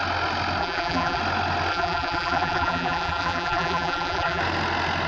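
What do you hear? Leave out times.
Mahindra Arjun 555 DI tractor's four-cylinder diesel engine running steadily under load while driving a rotavator through the soil.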